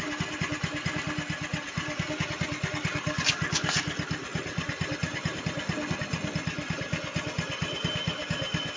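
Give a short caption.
TVS Scooty's single-cylinder engine idling steadily, a fast even putter.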